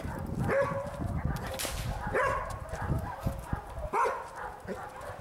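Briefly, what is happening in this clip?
A young Belgian Malinois barking repeatedly in quick runs of sharp barks at the helper during protection training.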